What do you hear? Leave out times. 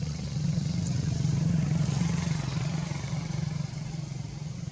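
Road traffic passing.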